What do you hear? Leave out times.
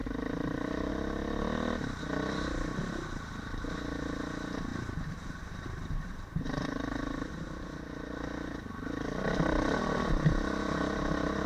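Dirt bike engine running under way, its pitch rising and falling as the rider works the throttle on a rough trail, with a few knocks from the bike over bumps.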